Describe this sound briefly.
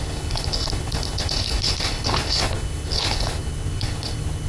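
Plastic toy-pack wrapping being crinkled and torn open by hand, in a string of short, sharp crackles.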